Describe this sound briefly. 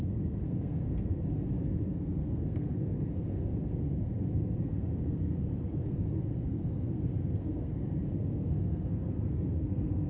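Jet airliner in flight heard from inside the cabin: a steady, deep rumble of engines and airflow, with a faint steady whine above it. A few small clicks are heard during it.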